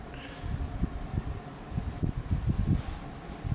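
Handling noise on a handheld camera's microphone as it is moved: a low rumble with soft irregular bumps, over a faint steady room hum.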